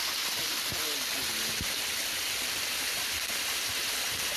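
Water trickling and dripping off a rock face into a creek pool, a steady splashing hiss, with a couple of sharp ticks about one and two seconds in.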